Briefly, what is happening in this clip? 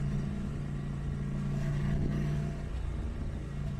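Ducati Monster 797+ air-cooled L-twin engine running on the road, its pitch rising and falling in steps as the rider works the throttle and shifts gears, over a heavy low rumble of wind and road noise.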